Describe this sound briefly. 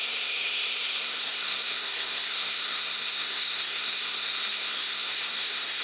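2x72 belt grinder running a 120-grit belt over a small wheel while a knife backspacer is ground against it to fine-tune and clean up its inside edge.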